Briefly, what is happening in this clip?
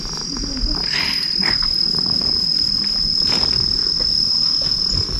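A steady, high-pitched insect drone, one thin unbroken tone, with soft brushing and rustling sounds from a hand stroking a cat's fur.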